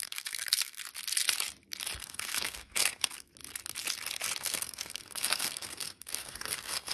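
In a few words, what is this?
candy wrapper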